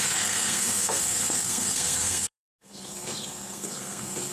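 Minced-meat and tomato-paste sauce sizzling in a stainless frying pan while a wooden spoon stirs it. The sizzle cuts off abruptly about halfway through, leaving only a faint, quiet background with a few small ticks.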